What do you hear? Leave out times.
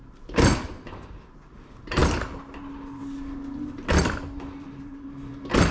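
Metal knocks from a .999 silver coin ring being stretched toward a size 16 on the stretching tool.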